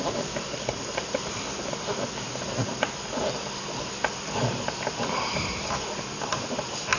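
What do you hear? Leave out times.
Hand screwdriver turning the screw of a metal sink mounting clip, making light metallic clicks and scrapes throughout.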